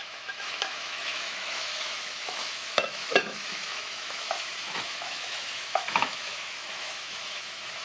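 Onion, green onion and carrot sizzling as they are stir-fried with meat and shrimp in a pan, while a wooden spatula scrapes and knocks against the pan. The loudest knocks come a little past two and a half seconds in and again around five and a half seconds in.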